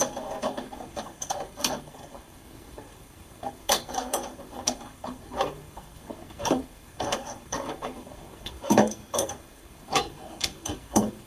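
Wrench clicking and clinking against metal plumbing fittings in irregular bursts, as a faucet supply hose nut is tightened onto the shut-off valve under the sink.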